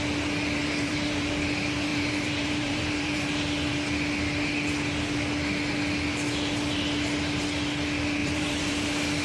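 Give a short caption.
Aschersleben SZ 2000x1500x9000 guideway grinding machine (built 1988) running at its work: a steady machine hum with one strong low tone and an even hiss that swells and fades a little.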